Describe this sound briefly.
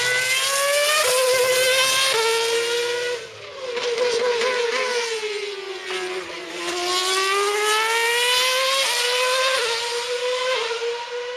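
Formula 1 cars' 2.4-litre V8 engines at high revs, several cars passing in turn. The pitch climbs in quick steps as they accelerate through the gears and sweeps down as they brake and slow for corners.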